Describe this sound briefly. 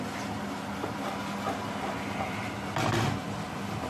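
Wooden spoon stirring a thick curry sauce in a metal frying pan on a gas hob.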